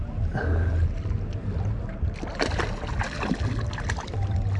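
A hooked brown trout splashing and thrashing at the water's surface as it is reeled in, with a cluster of splashes between about two and a half and three and a half seconds in, over a low rumble.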